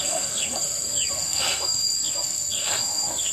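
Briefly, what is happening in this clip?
Steady high-pitched insect drone.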